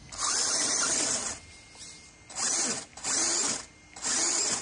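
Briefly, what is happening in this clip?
RC crawler's electric motor and drivetrain whining in repeated throttle bursts while the flipped truck's wheels spin, trying to roll it back over. There are several long bursts, a steadier lower-speed stretch.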